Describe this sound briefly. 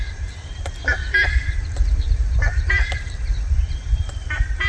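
Farm birds calling: a run of short, harsh calls, often in pairs.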